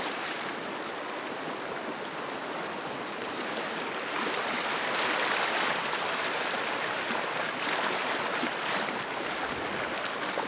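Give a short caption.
Shallow river water rushing over a rocky riffle around an inflatable raft: a steady rush of moving water, swelling a little now and then.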